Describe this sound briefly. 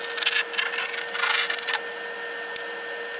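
A thin knife blade cutting and scraping through fiberglass cloth along a canoe's wooden stem.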